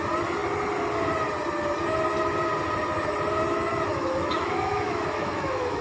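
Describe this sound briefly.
Heavy construction machinery running, a whining tone that rises and falls irregularly over a steady lower hum and rumble.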